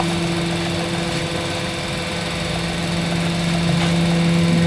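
Sudarshan cutting machine running, its motor and V-belt pulley drive giving a steady hum.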